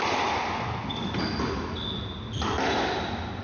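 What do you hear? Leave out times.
Squash rally: a series of sharp smacks from racket strokes and the ball hitting the walls, echoing around the enclosed court, with short high squeaks of court shoes on the wooden floor between the shots.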